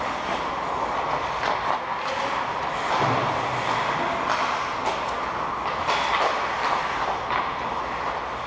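Ice hockey skates scraping and carving on the ice, with sharp clacks of sticks and puck striking now and then throughout.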